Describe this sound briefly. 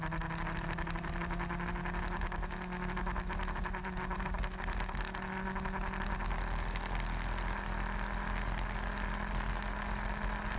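Racing kart engine running hard, heard on board.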